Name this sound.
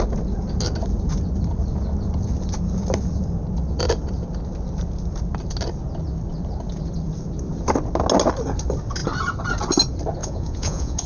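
ratchet wrench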